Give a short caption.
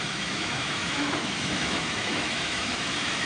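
Steam locomotive C22, a 1902 Beyer Peacock 2-6-0 tender engine, pulling slowly into the platform. A steady hiss of steam grows louder as the engine draws up alongside.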